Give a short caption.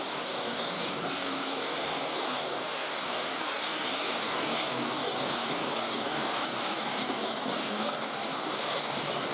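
Postwar Lionel model trains running on three-rail tubular track.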